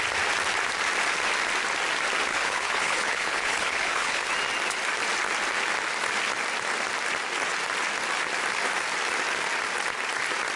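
Crowd applauding: dense, steady clapping that slowly fades.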